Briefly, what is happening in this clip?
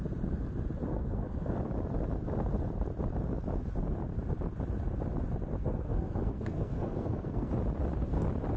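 Steady road and wind noise of a car driving along, heard from inside the moving car.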